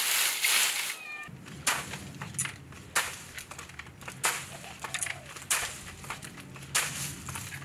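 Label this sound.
threshing pole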